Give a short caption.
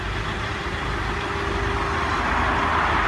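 Steady low rumble of a motor vehicle.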